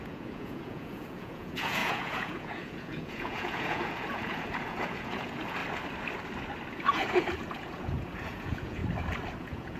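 Water splashing and sloshing as people wade and swim through a shallow muddy canal pool. There is a loud splash about two seconds in and another burst of splashing around seven seconds in.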